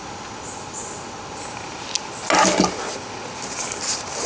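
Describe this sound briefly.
Handling of a cardboard shipping tube.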